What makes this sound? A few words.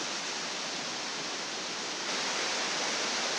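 waterfall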